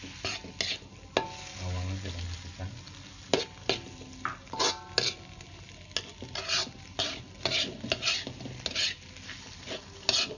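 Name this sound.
stir-frying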